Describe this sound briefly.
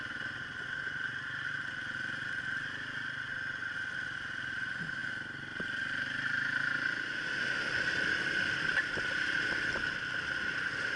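Enduro motorcycle engine running as it is ridden along a gravel track, heard close up from the bike itself. The engine note rises and falls with the throttle over a steady high whine.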